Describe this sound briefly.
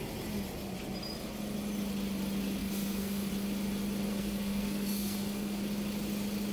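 Diesel city buses at a stop.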